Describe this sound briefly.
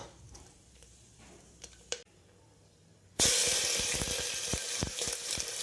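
Sliced onions and whole spices sizzling in hot oil in an aluminium pressure cooker, with a metal spoon stirring and scraping against the pot.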